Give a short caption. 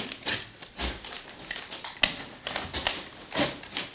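Irregular sharp knocks and taps of hand tools on plaster and tile, a quick uneven string of strikes, as an old fireplace mantel and tile surround are taken out.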